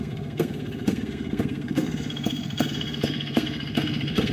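1985 Rajdoot 175's single-cylinder two-stroke engine idling, a steady low drone with a sharp knock about twice a second.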